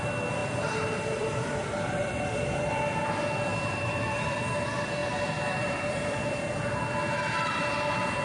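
Steady, loud din of a large indoor hall: an even rumble and hiss with a faint steady high tone running through it and no distinct events.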